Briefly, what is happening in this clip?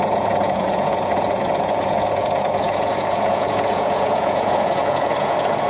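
Bench pillar drill running steadily while a 2.5 mm bit drills out a small nut, ready to be tapped for an M3 thread.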